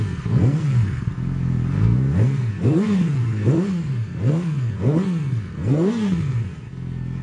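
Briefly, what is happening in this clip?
2014 Yamaha R6's inline-four engine idling steadily through a Two Brothers Black Series aftermarket exhaust.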